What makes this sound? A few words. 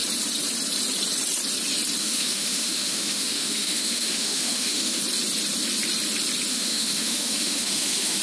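gas burner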